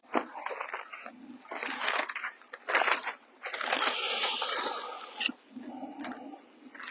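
Thin Bible pages being leafed through, a quiet run of irregular paper rustles and crinkles as a lost place is searched for.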